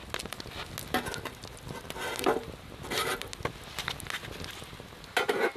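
Wood campfire crackling with scattered sharp pops, and a few louder metal knocks near the end as the lidded steel mess tin on the fire is handled.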